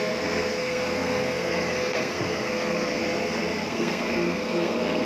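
HP LaserJet M1005 MFP laser printer running its power-on start-up cycle, its internal motors and fan whirring steadily with a constant hum, then stopping abruptly near the end. The printer now starts, after a loose ribbon cable that had kept it from switching on was reconnected.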